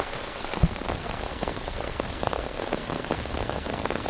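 Heavy rain falling steadily, a dense patter of drops, with a single low thump a little under a second in.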